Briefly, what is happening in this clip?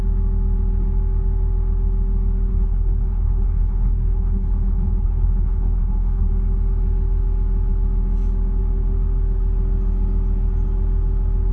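Heavy diesel engine of earth-moving machinery running at a steady speed, heard from inside a cab.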